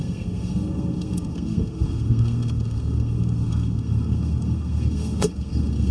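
SUV engine and tyres rumbling inside the cabin while driving over sand dunes. The low engine note grows stronger about two seconds in. A single sharp knock comes near the end.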